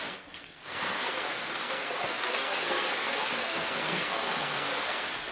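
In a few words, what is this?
noise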